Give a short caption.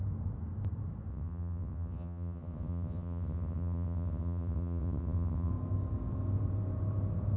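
Ford Kuga engine under full throttle after a kickdown into fourth gear, heard from inside the cabin, its note rising slowly and steadily as revs climb from about 3,000 to nearly 6,000 rpm. Road and wind noise build up with it, and the whole sound grows gradually louder.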